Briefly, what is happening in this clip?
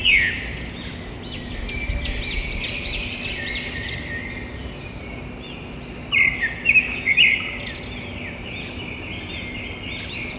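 Birds singing.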